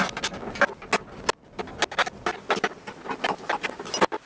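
Quick, irregular clicks and knocks of hand work on Delrin luggage-mount parts and their bolt hardware, with several taps close together and a sharper knock about one and a half seconds in.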